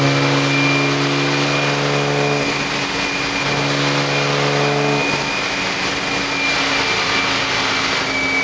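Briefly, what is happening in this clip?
A turbocharged Toyota Supra race car engine running on a chassis dyno.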